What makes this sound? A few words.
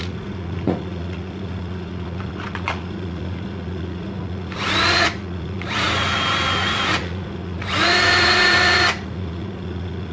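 cordless drill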